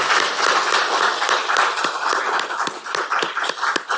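Audience applauding: many scattered hand claps.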